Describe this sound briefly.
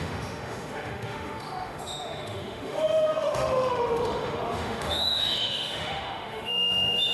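Indoor basketball game in a large, echoing gym: the ball bouncing on the hardwood, players calling out.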